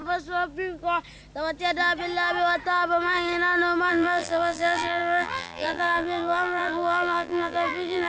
Unnamed Road, Markala, Mali - Turbo Quran 2
Turbo Qur'an 2 young boy recits surah